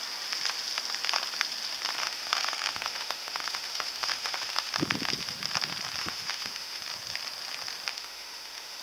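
Rain falling: irregular crackling taps of drops close by over a steady high hiss, with a dull thump about halfway through.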